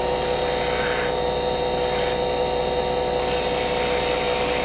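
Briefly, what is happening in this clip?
Flexible-shaft rotary tool running with a steady whine while its small sanding drum grinds padauk wood.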